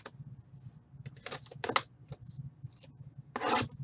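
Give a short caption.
Cellophane wrap being torn off a Panini Prime hockey card box and the box opened.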